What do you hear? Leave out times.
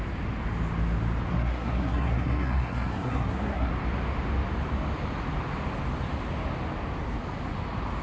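Steady road traffic: cars passing.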